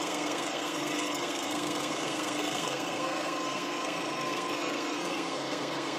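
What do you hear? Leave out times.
Milling machine spindle driving a carbide cutter through a steel lathe parting blade under flood coolant: a steady machining whine with a constant hum beneath it, starting and stopping abruptly.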